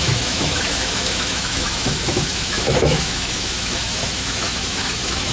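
Steady sizzle of crumbled extra-firm tofu frying in a hot, smoking pan of non-dairy butter, with a few soft knocks around the middle.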